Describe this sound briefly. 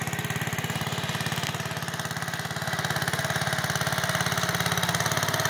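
Engine of a 1960s Essick tandem road roller running steadily under way, a loud, even, rapid-firing chug.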